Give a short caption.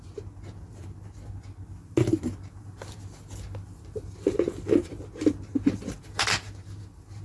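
Kitchen handling noises as ingredients and utensils are moved around a steel mixing bowl: a sharp knock.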